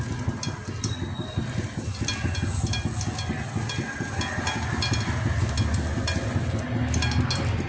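A little oil heating in a non-stick wok, sizzling with scattered small crackles and pops.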